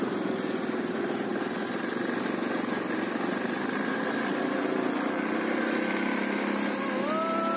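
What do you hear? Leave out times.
All-terrain vehicle engine running steadily while riding.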